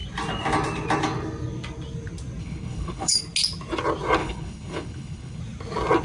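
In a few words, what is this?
lovebird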